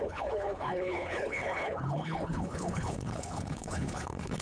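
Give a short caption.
Police siren sounding continuously, its pitch rising and falling, over road and vehicle noise.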